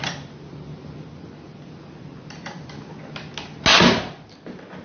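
Plastic snap-fit clips of an Acer Aspire E15 laptop case popping free as the keyboard deck is pried off the base. A few faint clicks come first, then one loud sharp snap a little under four seconds in.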